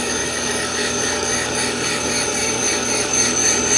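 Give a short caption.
Valve refacing grinder running, its grinding stone cutting the face of an engine exhaust valve.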